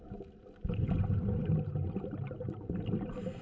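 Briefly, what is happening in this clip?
Scuba regulator breathing underwater, heard close.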